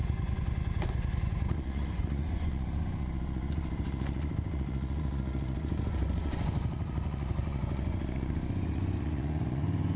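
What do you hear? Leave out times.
V-twin cruiser motorcycle engine pulling away and accelerating up through the gears.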